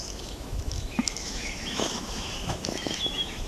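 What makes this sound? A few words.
birds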